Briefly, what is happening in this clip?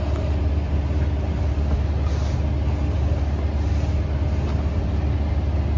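Steady low mechanical hum and rumble, with a few faint rustles of a bedsheet.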